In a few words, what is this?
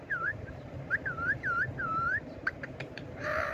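whistling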